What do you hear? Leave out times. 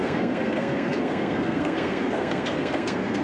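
BR Standard Class 2 steam locomotive 78018 passing under steam.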